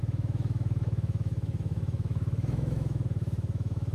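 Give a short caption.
Small motorcycle engine running steadily, with an even, fast pulsing drone.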